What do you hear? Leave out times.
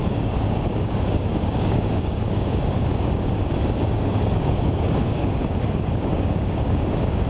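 Ikarus C42 ultralight in flight, heard from a camera outside on the wing: steady airflow rushing over the microphone with the low, even drone of the engine and propeller underneath.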